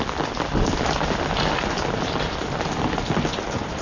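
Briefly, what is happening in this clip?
Heavy rain falling on roofs and a paved alley, a steady hiss of drops and splashing runoff.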